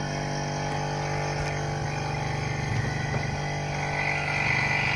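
Electric refrigerant vacuum pump running with a steady hum while it pulls a vacuum on a car's freshly rebuilt air-conditioning system to check it for leaks. A higher hiss joins in briefly near the end.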